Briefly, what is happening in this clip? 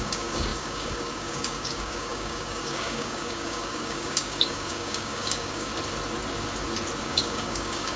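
Chops frying in a pan: a steady sizzle with scattered small pops and crackles of spitting fat.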